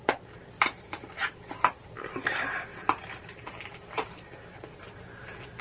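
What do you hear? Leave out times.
Small cardboard mystery pin boxes and their packaging being opened and handled.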